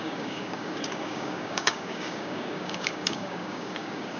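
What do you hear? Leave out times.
Kitchen scissors snipping through cooked king crab shell.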